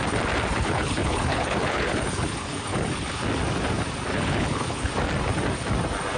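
Helicopter hovering low overhead: a loud rushing rotor noise with deep rumble, mixed with gusts of wind buffeting the microphone that swell and fade unevenly.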